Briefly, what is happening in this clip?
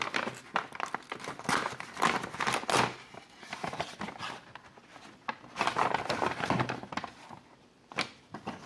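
A paper mailing envelope being torn open by hand, the paper tearing, rustling and crinkling in irregular bursts.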